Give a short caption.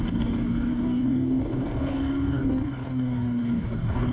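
Kawasaki ZX-6R 636's inline-four engine running hard on track.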